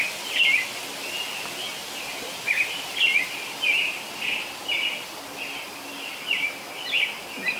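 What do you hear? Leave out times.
Robin singing at dawn: a long run of short, high chirping phrases repeated one after another.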